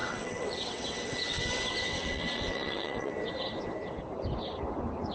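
Walkera QR LadyBird micro quadcopter's small coreless electric motors whining steadily in flight, the whine dying away about three and a half seconds in. A few short high chirps near the end.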